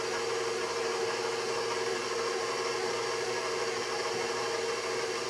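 KitchenAid Professional 600 bowl-lift stand mixer running steadily on low speed, its paddle beating flour into the batter: an even motor whir with one held tone.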